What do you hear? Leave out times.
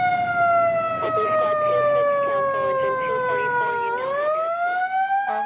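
Fire engine siren wailing.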